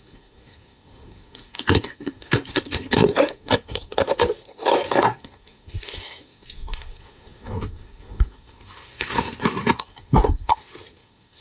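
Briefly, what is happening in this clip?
Hands handling small plastic containers and dropping sequins, glitter stars and clay pieces onto trays of slime ingredients: scattered clicks, taps and crinkly rustles with short pauses between.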